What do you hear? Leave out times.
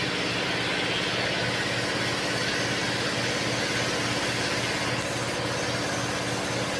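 Electric motor of a vertical multistage boiler feed pump running steadily: a constant hum with a hiss over it, as the pump pressurises the boiler to find a water leak.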